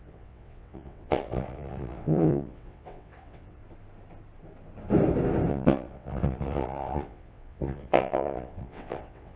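Cardboard shipping box being opened by hand: knocks and scrapes on the cardboard lid, with a longer scraping stretch about five seconds in as the tape on the lid is worked open.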